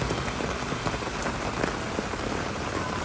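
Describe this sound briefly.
Steady rain falling and pattering on the ground and nearby surfaces.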